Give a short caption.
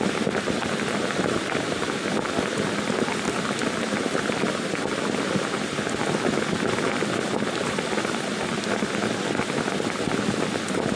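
Steady heavy monsoon rain falling on forest trees: an even hiss of countless raindrops, dotted with many small, sharp drop taps.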